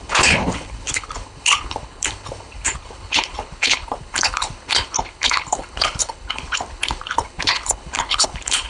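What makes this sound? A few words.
chewing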